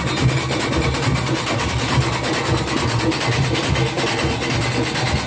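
Junkanoo band rehearsing: goatskin drums and cowbells playing a dense, fast, steady rhythm.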